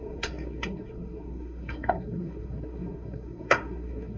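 A few light, irregular clicks and taps from hands handling shredded lettuce and plates while arranging a salad, the loudest near three and a half seconds in, over a faint steady low hum.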